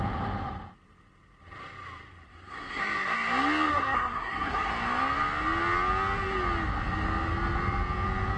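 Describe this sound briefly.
Motorcycle engine running at speed with wind rush.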